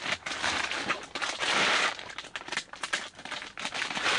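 Rustling and crinkling in irregular bursts as a brand-new folding camp cot is unpacked and handled for setting up.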